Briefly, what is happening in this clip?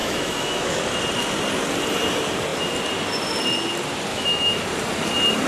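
Busy city street traffic: buses, trucks, cars and scooters running past in a steady wash of road noise.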